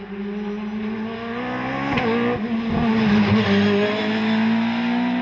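Open-cockpit sport-prototype race car at full throttle, approaching and passing close by. Its engine note grows louder to a peak about two and a half to three and a half seconds in, with a few brief dips in the note, then eases as the car pulls away.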